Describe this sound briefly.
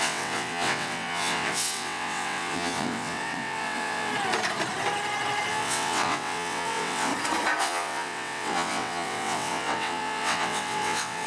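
2016 CNG Autocar ACX garbage truck with a Dadee Scorpion automated side-loader body pulling up and working a cart.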